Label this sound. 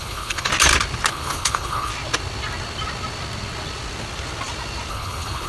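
handling noise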